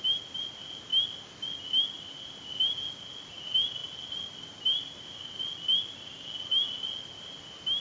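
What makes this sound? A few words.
animal calls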